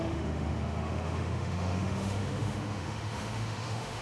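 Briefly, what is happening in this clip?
Classic cars and pickup trucks driving past one after another, their engines running continuously and rising and falling in pitch as each one passes and pulls away.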